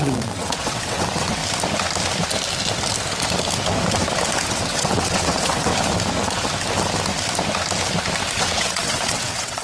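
Fire crackling: a steady hiss dotted with many small, quick pops.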